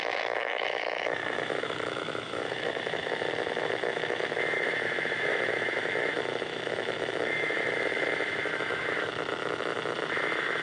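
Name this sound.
weather radio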